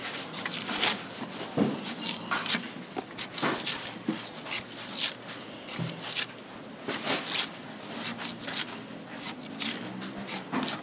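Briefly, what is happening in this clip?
A long knife shaving the fibrous husk off a young coconut in quick, irregular cutting strokes, each a short crisp slice or chop.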